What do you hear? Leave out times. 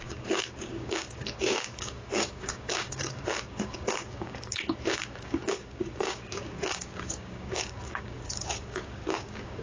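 Close-up crunching and chewing of chicharrón (deep-fried pork rinds).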